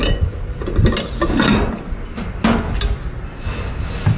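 Lodge 8-inch cast iron camp Dutch oven being handled, its wire bail handle and lid clinking and knocking against the iron in a handful of sharp, irregular clanks, the loudest about one and a half seconds in.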